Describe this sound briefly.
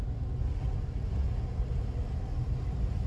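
Steady low rumble of a car driving on the road, engine and tyre noise heard from inside the cabin.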